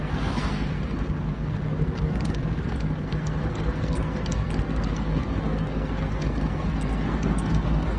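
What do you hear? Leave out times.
Steady engine and road-tyre noise heard from inside a moving car, with a low steady hum.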